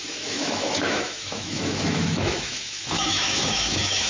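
Chopped onion, celery and carrot sizzling in hot oil in a stainless steel pot, with a couple of short knocks. The sizzle grows louder about three seconds in as the vegetables are stirred, the start of a soffritto.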